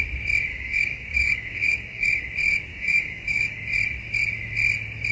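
A cricket chirping steadily, a high-pitched chirp repeated evenly about twice a second, over a faint low hum.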